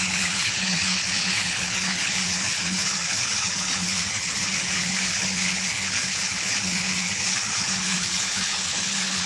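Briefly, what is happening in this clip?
Water gushing hard from an irrigation pump set's discharge pipe: a steady dense rushing splash, with a steady low hum underneath.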